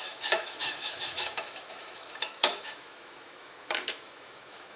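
Metal spoon stirring in a stainless steel pot of water and spice powder, clinking and scraping against the pot's side for about three seconds. Two quick clinks follow about four seconds in, then only a faint steady hiss.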